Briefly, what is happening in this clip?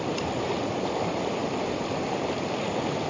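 A fast mountain torrent rushing steadily over rocks and riffles, with a few faint ticks now and then.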